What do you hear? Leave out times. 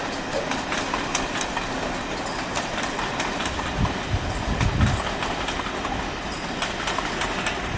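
Steam-hauled passenger train running along the line.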